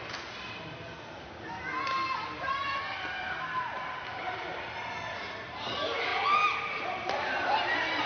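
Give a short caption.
Ice hockey game in an arena: a steady mix of high-pitched voices of players and spectators shouting and calling out. Scattered sharp knocks and slaps come from sticks, the puck and the boards.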